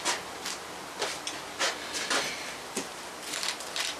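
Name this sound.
packing peanuts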